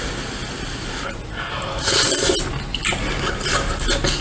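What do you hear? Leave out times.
A person eating hot vegetable soup from a spoon.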